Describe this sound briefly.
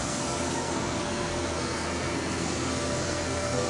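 Industrial machinery of an aluminium chip melting furnace line running: a loud, steady drone with a constant whine and hiss.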